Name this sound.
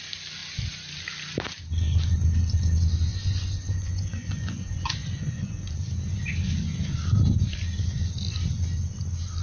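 water splashing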